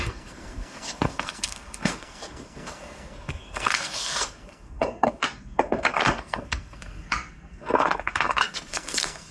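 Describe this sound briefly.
A steel rod being driven down through a solid-rubber mower wheel's hub to knock out the stock bushing: scattered sharp metal strikes.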